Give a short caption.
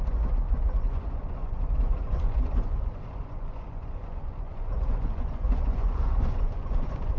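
Steady driving noise heard from inside a moving car on a paved highway: a constant low rumble of tyres, engine and wind.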